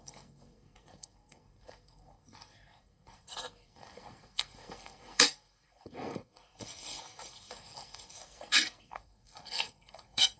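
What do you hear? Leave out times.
Close-miked chewing and crunching of roasted chicken and jollof rice, with scattered sharp clicks as a fork works at the food.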